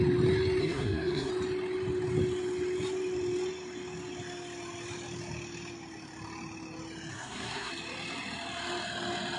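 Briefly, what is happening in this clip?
Swaraj 969 FE tractor engine running steadily at about 1300 RPM in first gear while pulling a laser land leveller.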